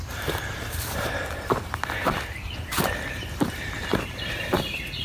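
Soft footsteps on loose dirt and grass, a light step roughly every half second.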